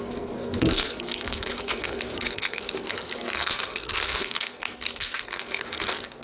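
A trading card pack's wrapper being torn open and crinkled by hand: a run of crackling rustles that starts about a second in and stops shortly before the end.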